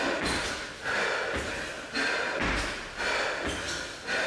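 Trainers thumping and scuffing on a tiled floor in a steady rhythm of kicks, with quick sharp exhales.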